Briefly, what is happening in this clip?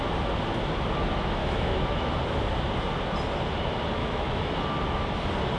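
Heavy machinery running steadily, with a faint thin whine for the first two-thirds.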